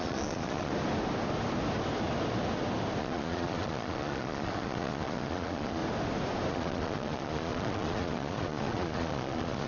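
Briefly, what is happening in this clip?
JR East E217 series electric train moving slowly along a station platform: a steady rumble of train and platform noise.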